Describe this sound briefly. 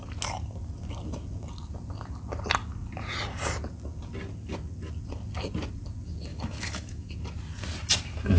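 Close-up eating sounds: a person biting and chewing fried chicken breast with rice, with many short wet mouth clicks and smacks.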